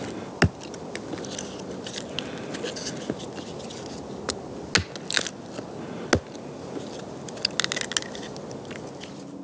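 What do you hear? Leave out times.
Gränsfors axe chopping and splitting firewood on a stump chopping block.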